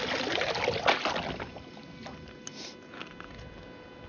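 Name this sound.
water splash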